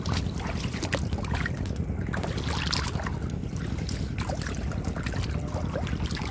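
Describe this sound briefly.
Wind rumbling on the microphone, with small splashes, drips and sloshing of shallow muddy water as hands grope through it for fish.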